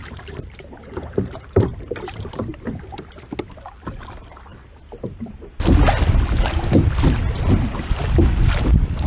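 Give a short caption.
Kayak paddling on a river: soft, irregular paddle strokes and drips.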